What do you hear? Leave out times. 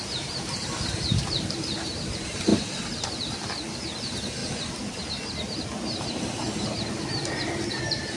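Birds chirping.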